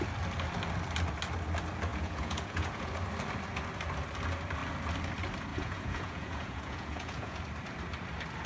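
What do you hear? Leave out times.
Model train running along the layout's track: a steady electric motor hum and wheel rumble with many faint clicks.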